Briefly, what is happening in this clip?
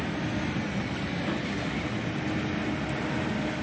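An engine running steadily, a constant low drone, over a steady rushing noise.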